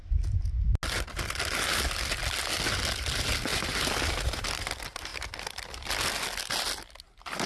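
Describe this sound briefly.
Packaging of a disposable barbecue being handled: the cardboard box and its paper and plastic wrapping crinkle and rustle in scattered bursts.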